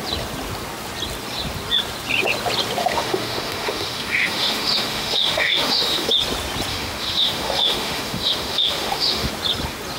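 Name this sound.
birds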